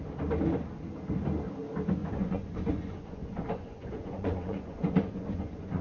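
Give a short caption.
Ride noise inside a 24 series sleeper coach running at speed: a steady low rumble and hum, with irregular clicks and knocks from the wheels on the rails.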